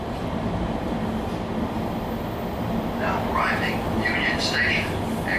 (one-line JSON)
{"title": "Civic Center / Little Tokyo, Los Angeles, Kalifornien, USA - LA - underground train ride", "date": "2014-01-24 15:00:00", "description": "LA - underground train ride, red line, arriving at union station, few passengers, announcements;", "latitude": "34.05", "longitude": "-118.25", "timezone": "America/Los_Angeles"}